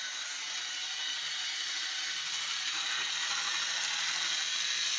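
Vintage Revell SW2000 HO-scale switcher locomotive running at full speed on the track, its small electric motor and gears giving a steady whir that grows a little louder. The running is still somewhat rough, which the owner puts down to the freshly restored loco needing to be run in.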